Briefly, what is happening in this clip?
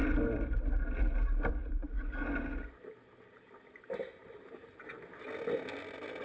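Wind buffeting the microphone of a camera on a racing keelboat under sail, with water rushing along the hull.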